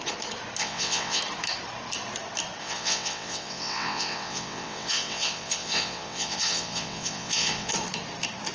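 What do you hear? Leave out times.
A lock pick and tension tool bent from a metal hairclip working inside a small cam lock as it is being picked: faint, irregular metallic clicks and ticks with a few short scrapes.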